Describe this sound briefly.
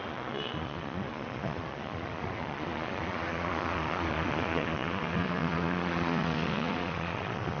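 Street traffic heard from a moving bicycle: cars running close by over a steady rush of noise.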